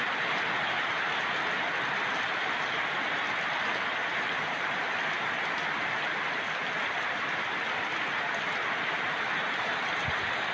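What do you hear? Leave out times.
Heavy downpour: rain falling in a steady, dense hiss.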